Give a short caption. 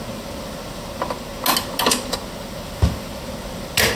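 Dual CS741Q automatic turntable's start mechanism: a series of sharp mechanical clicks from its buttons and tonearm as the arm swings over the record and is lowered.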